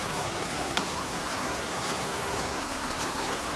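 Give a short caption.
Steady rain on a window pane: an even hiss with scattered sharp ticks of single drops striking the glass.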